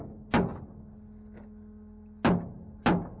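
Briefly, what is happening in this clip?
Heavy steel tow chain clanking against the metal deck of a flatbed tow truck.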